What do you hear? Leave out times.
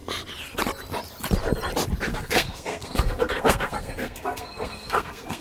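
A large shepherd-type dog panting and scuffling about, with irregular thumps as it jumps up against a person.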